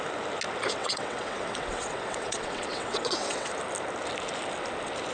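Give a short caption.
Wet squishing and small scattered clicks as whole canned tomatoes are crushed by a gloved hand into a pot of beef chunks.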